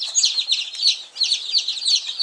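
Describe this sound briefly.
A large brood of two-day-old chicks peeping continuously, many short, high-pitched, falling peeps overlapping in a dense chorus.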